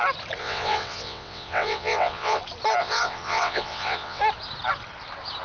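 Greater flamingos giving goose-like honking calls: a quick series of short nasal honks, busiest and loudest in the middle.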